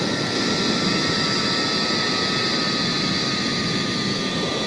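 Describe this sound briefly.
Zipline trolley running down the steel cable.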